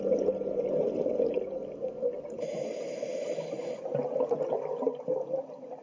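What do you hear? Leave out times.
Muffled underwater water noise picked up through a phone's waterproof housing: a continuous, unevenly surging bubbling rush.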